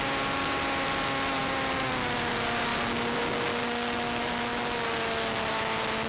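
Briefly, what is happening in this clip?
Parkzone T-28 Trojan RC plane's electric motor and propeller whining in flight over loud wind rushing past the onboard camera's microphone.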